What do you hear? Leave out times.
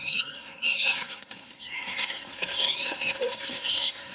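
Newborn pitbull puppy squealing in a string of short, high-pitched, mewing cries.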